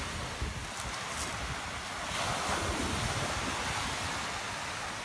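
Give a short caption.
Surf breaking and washing up a pebble beach.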